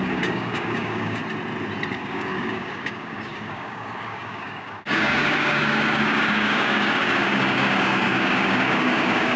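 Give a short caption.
A wheeled armoured car's engine running as it drives across gravel.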